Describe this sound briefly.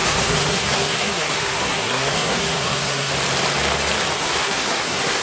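Steady rushing of heavy rain and floodwater, with cars splashing through deep water on a flooded street.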